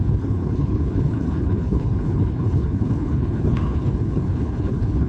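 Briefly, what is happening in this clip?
Steady low cabin rumble inside a Boeing 737 MAX 8 airliner, heard from a window seat, with its CFM LEAP-1B engines running.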